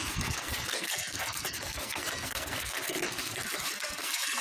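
Heavy hail pouring down onto a flagstone patio and yard: a dense, continuous clatter of countless small ticks.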